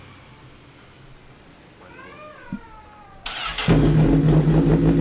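Honda CBR1000RR SP's inline-four engine with an SC-Project aftermarket exhaust being started: a brief crank about three seconds in, catching within half a second and then idling loud and steady.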